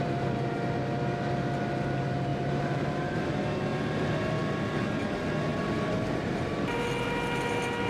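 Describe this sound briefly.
Assault amphibious vehicle's engine and drivetrain running with a loud, steady whine.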